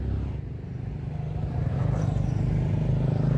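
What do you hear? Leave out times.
Motorbike approaching along the road.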